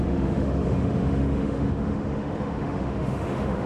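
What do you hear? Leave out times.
Road traffic passing close.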